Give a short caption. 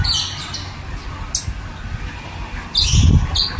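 Caged konin (a small sunbird) giving quick high chirps and twitters.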